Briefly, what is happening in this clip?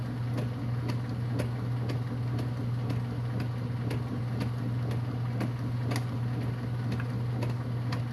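Kenmore 80 Series direct-drive top-loading washing machine in rinse agitation: a steady motor hum with water sloshing and splashing as the agitator churns a load of towels.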